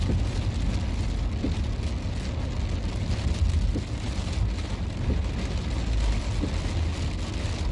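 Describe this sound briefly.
Heavy rain pelting a car's windscreen and roof, heard from inside the moving car over a steady low road rumble.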